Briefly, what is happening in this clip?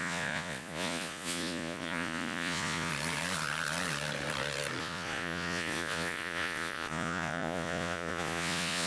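Motocross dirt bike engine revving hard and backing off over and over, its pitch climbing and dropping with the throttle and gear changes.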